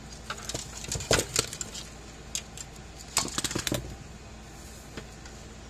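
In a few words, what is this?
pliers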